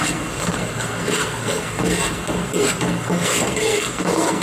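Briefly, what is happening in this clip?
Metal spoon scraping and clinking against the side of a metal pot in irregular strokes while rice flour is stirred into jaggery syrup.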